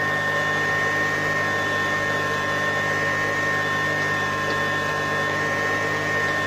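Steady electrical hum with a higher whine held on a few fixed pitches, from a solar inverter driving a Soviet 500-watt immersion heater through a power-reducing diode while it heats a mug of water close to the boil.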